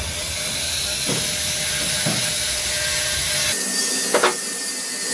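Handheld rotary tool running with a steady high whine, its small abrasive bit grinding the stainless-steel frame of an iPhone XS Max to strip the old polish. The tone shifts higher a little over halfway through, with a few light knocks and one sharper knock about four seconds in.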